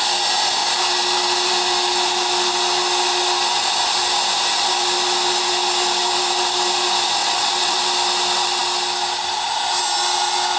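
High-speed milling spindle running at about 24,000 RPM, a steady whine and hiss, as its small engraving cutter works a thin metal sheet.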